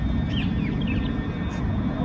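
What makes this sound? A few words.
birds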